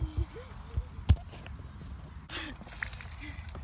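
Wind rumbling on the microphone, with a few dull handling thumps in the first second and a half and a short hiss about two and a half seconds in; faint voices murmur underneath.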